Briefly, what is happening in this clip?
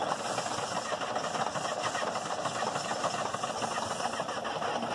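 1977 Peterbilt 359's diesel engine running steadily, just revived after sitting for 18 years.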